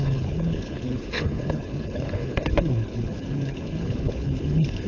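Rain falling on wet pavement, with scattered sharp clicks and knocks from a handheld phone being moved about.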